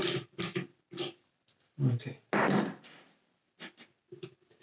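Hand-held Torx screwdriver turning a screw into a vacuum cleaner's plastic motor housing, a short creak with each twist, three twists about two a second. This is followed by louder handling noise of tools and plastic parts around two and a half seconds in, and a few faint ticks.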